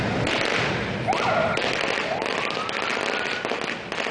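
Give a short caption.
Firecrackers going off: a couple of single sharp bangs.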